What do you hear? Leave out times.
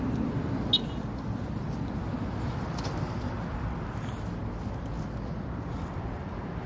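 Street traffic.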